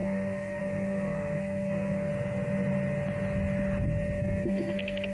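Steady electrical hum from an idling Xerox WorkCentre copier, with a few faint taps on its touchscreen near the end.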